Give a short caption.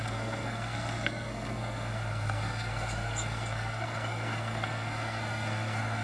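Heavy earth-moving machine's diesel engine running steadily, a loud low drone with small shifts in its note now and then.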